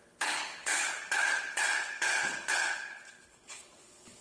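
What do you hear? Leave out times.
Dead blow hammer tapping an oil pump down onto a Ford 408W stroker block: a single knock.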